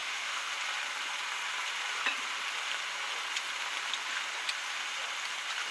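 Beef sirloin steak sizzling steadily in a pan on a portable gas stove, with a few light clicks of metal utensils.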